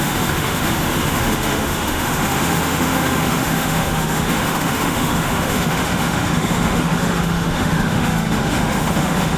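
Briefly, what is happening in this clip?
Homemade steam turbine running steadily, belt-driving a 12-volt DC motor used as a generator: a loud, even rush of steam with a steady low hum underneath.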